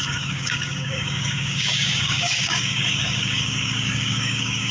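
A long harvesting pole poked into a weaver-ant nest: a few sharp separate knocks and a brief rustle of leaves about two seconds in, over a low steady hum.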